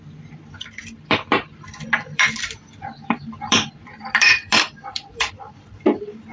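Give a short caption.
Glass tumblers and small bowls being moved and set down on a tabletop: irregular light clinks and knocks.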